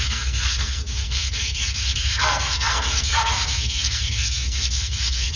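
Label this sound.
sandpaper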